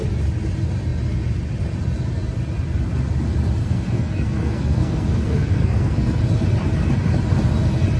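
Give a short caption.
Freight cars rolling past close by.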